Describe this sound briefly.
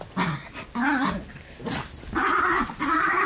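Dogs giving a string of short, excited barks and yelps. They are worked up over a rock held in the owner's hand.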